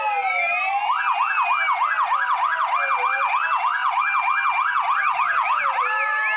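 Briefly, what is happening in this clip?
Several fire engines' sirens sounding together: overlapping slow wails, with stretches of fast yelping sweeps and short alternating two-tone notes.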